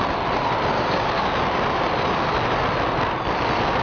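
A dense, unbroken barrage of firecrackers crackling and banging.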